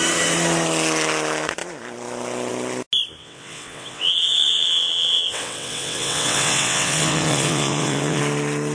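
Mitsubishi Lancer Evolution rally cars passing at speed on a snow stage, their engines held at high revs with the note sagging slightly as each goes by, one car and then another after a break. About four seconds in, a high steady tone sounds for about a second.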